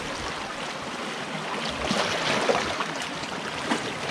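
Small sea waves washing and sloshing against shore rocks, a steady watery hiss that swells about two seconds in as a wave surges over the rocks.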